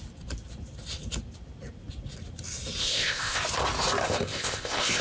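Paper pages rustling and sliding as they are handled and lifted off the discs of a disc-bound planner, with a few soft clicks. The rustle swells in the second half.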